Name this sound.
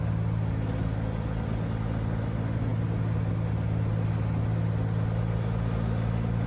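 truck engine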